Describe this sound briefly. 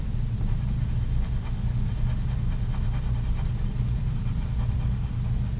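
Pencil shading on paper: quick, repeated back-and-forth scratching strokes filling in a square, over a steady low hum.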